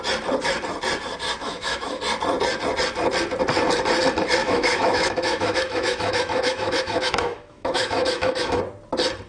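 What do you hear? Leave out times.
Hand file stroked back and forth over the tip of a yew recurve bow limb, rounding and narrowing it into an upturned nock.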